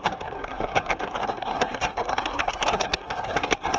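Bullitt cargo bike rattling and clattering as it rolls over a rough dirt trail, with many sharp knocks from the frame and cargo box over bumps above a steady rush of tyre and wind noise.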